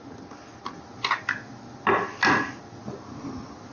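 Metal spoon stirring beet juice in a container, giving a few faint clinks and scrapes, the loudest pair about two seconds in.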